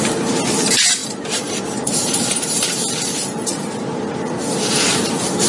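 Broken glass shards scraping and clinking as they are raked over with a wire tool and scooped up by hand, a continuous gritty crunching and rattling. Briefly at the start, glass marbles clink against one another.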